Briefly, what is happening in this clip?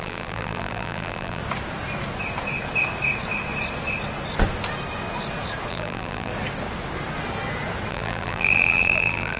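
Night insects singing: a steady high-pitched drone throughout, with two louder, lower trills, one pulsing in short beats and a shorter one later.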